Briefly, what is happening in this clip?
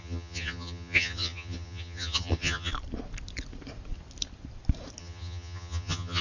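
Close-miked chewing of a dense, fudgy wagashi (Japanese-style flower sweet): many short mouth clicks and smacks in an irregular rhythm.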